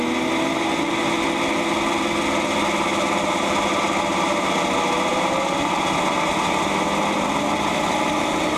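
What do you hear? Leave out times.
Yamaha RD 250's air-cooled two-stroke twin running hard under race load, its revs repeatedly rising in short sweeps.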